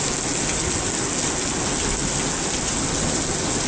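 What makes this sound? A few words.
rain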